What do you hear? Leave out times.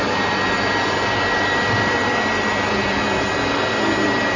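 Handheld electric air blower winding down with a falling whine.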